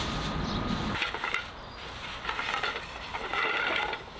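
A steady low rumble that cuts off about a second in, then scattered light knocks and clatter of objects being handled.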